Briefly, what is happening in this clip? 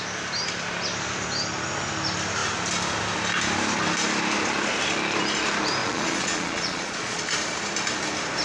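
Small electric motor of a homemade three-wheel tractor humming faintly as it drives over a dirt path.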